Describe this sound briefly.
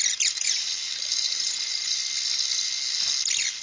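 MakerBot Replicator 2 3D printer printing: its stepper motors give quick high-pitched chirps and whines as the extruder head moves back and forth, over a steady high hum.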